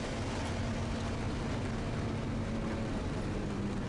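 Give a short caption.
Mazda NB Roadster (MX-5 Miata) four-cylinder engine heard from inside the cabin, held at high revs under load.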